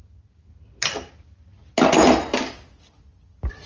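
Plastic wiring connectors and harness clips on a scooter engine being worked loose by hand: a sharp click about a second in, then a louder clatter of clicks lasting under a second.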